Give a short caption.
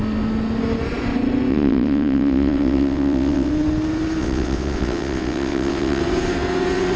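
Racing motorcycle engine heard onboard at speed, its note climbing under acceleration and dropping back several times as it changes gear and eases off for corners.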